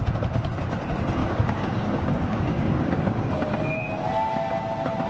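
A ridable miniature railway train's riding cars rolling past close by, wheels clattering steadily on the rails. About two-thirds of the way through, a chime whistle of several notes sounds for about two seconds.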